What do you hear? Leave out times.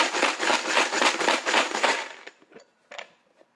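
Plastic numbered raffle tokens rattling inside a plastic draw box as it is shaken hard.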